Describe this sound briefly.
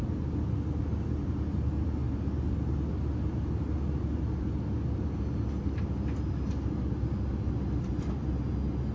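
Steady cabin noise inside a Boeing 757-200 in flight on descent: a low rumble of airflow and Rolls-Royce RB211 turbofans.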